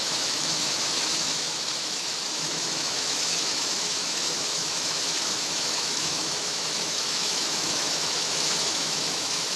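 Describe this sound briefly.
Heavy rain falling hard, a steady dense hiss of drops splashing on a wet surface.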